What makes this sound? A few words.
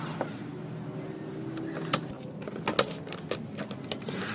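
heat gun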